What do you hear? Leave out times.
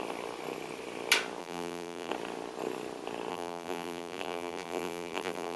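Young ginger kitten purring steadily.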